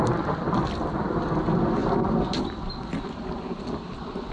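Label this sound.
thunderstorm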